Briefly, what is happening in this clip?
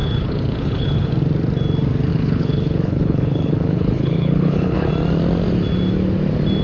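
Steady hum of a motorbike engine and surrounding street traffic heard from the rider's seat.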